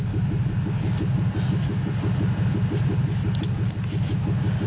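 A steady low engine rumble with an even pulse of about seven beats a second, like a motor idling, with a few faint high ticks over it.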